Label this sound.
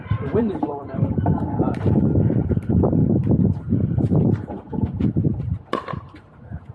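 pickleball paddle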